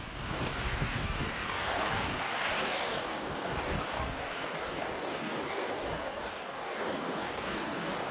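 Water rushing and hissing along a sailing yacht's hull as it sails fast, swelling twice, with wind buffeting the microphone as a low rumble.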